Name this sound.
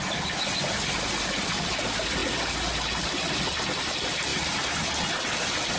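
pond water feature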